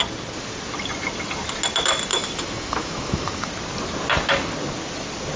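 Laboratory glassware clinking together as glass pieces are handled. There is a quick cluster of ringing clinks about one and a half seconds in, then two lighter knocks about four seconds in.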